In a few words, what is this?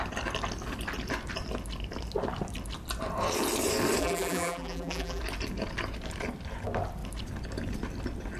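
noodle slurping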